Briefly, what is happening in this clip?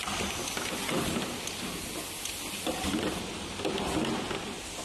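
Automatic jar-capping line running: a steady hiss with frequent irregular clicks and knocks from the machinery.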